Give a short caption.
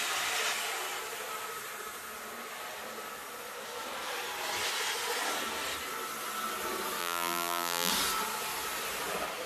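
HO-scale IHC Premier dual-motor GG-1 model locomotive running on the layout track: a steady whir of its motors and gearing with the wheels on the rails. It swells and fades a little as the locomotive moves nearer and farther away.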